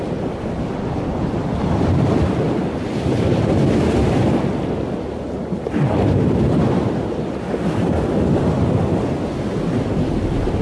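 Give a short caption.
Wind buffeting the microphone.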